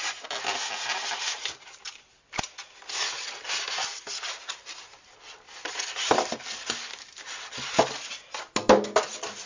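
Plastic bag and foam packing rustling and crinkling as a boxed monitor is handled and pulled free, with a few sharp knocks, the loudest near the end.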